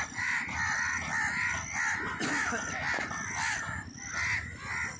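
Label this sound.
bird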